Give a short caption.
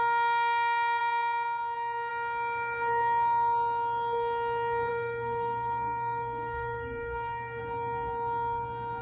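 American Signal Corporation T128 outdoor tornado warning siren sounding a steady alert.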